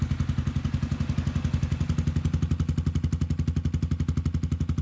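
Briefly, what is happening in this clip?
Yamaha Exciter 155's single-cylinder engine starting up through an aftermarket stainless 304 header and PR2 slip-on muffler and idling steadily.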